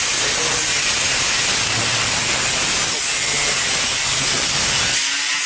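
Power saw cutting aluminium window-frame profiles: a harsh, even noise that stops abruptly a little over five seconds in.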